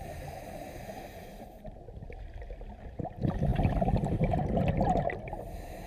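Scuba regulator breathing heard underwater: a hissing inhale, then a loud burst of bubbling exhaust bubbles lasting about two seconds, then another hissing inhale near the end.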